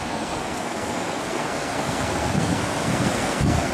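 Sea surf breaking on a sandy beach, a steady wash of waves, with low gusts of wind on the microphone in the second half.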